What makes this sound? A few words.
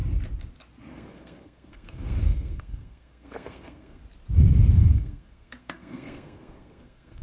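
breathing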